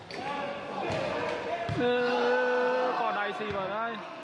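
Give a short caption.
A volleyball struck by hand.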